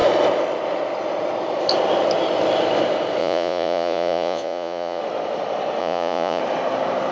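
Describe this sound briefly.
Radio-controlled scale tipper trucks driving.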